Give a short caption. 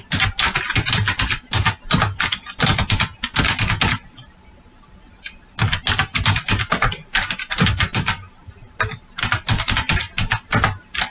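Typing on a computer keyboard: rapid key clicks in several bursts, with short pauses between them.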